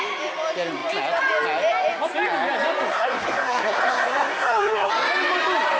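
Many overlapping voices calling and chattering at once, largely high-pitched children's voices, echoing in a large indoor hall.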